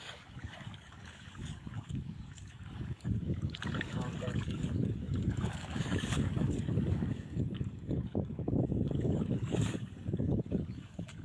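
Water sloshing and splashing as several people wade through shallow water, dragging a fishing net, with wind rumbling heavily on the microphone.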